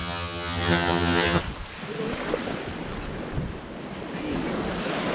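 Waves washing on a beach, with wind buffeting the microphone, and one sharp click about a second in.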